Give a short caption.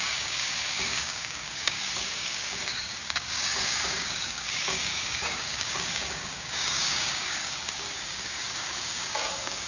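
Smash-burger patties and sliced onions sizzling on a Blackstone flat-top griddle, the sizzle swelling as the beef is pressed flat under a pair of stacked steel spatulas. A few sharp metal clicks from the spatulas.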